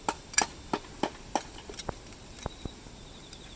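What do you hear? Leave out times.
Repeated sharp clicks of a gas lighter's piezo igniter, pressed again and again at irregular intervals, failing to light a tealight in a candle lantern. Faint insect trills in the background.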